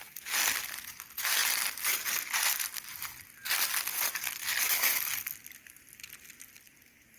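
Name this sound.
dry leaves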